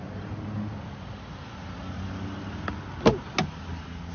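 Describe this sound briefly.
Toyota Tacoma pickup's engine running with a steady low hum.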